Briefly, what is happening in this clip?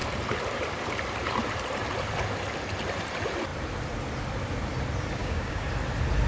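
Stream water running and trickling.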